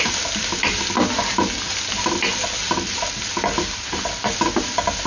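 Sliced onions and curry leaves frying in coconut oil in a non-stick wok, sizzling steadily as they are sautéed, with a wooden spatula scraping and tapping against the pan every second or so as it stirs them.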